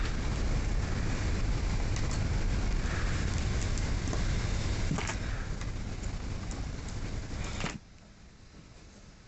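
Crackling and rustling of small wires and connectors being handled, with a few sharp clicks, over a steady noisy hiss. After a sudden drop in level, one click as a wiring-harness plug is handled.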